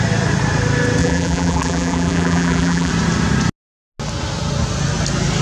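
Steady low hum of a motor vehicle engine running, cutting out completely for about half a second around four seconds in.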